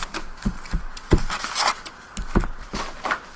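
Hockey card packs being taken out of a box and set down in stacks on a table: a run of irregular light knocks and taps, about eight, with handling rustle between them.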